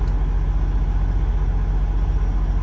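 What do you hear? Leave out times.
Semi truck's diesel engine running steadily at low revs, heard from inside the cab as a constant low drone.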